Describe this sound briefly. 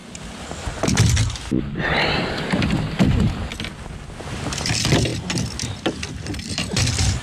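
Fishing rods being stowed in a bass boat's rod locker and the fibreglass locker lid shut: irregular knocks, clatters and rattles, with rustling handling noise between them.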